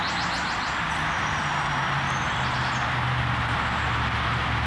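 Outdoor background hiss with a low engine hum that grows louder through the second half and stops near the end, and a bird trilling briefly near the start.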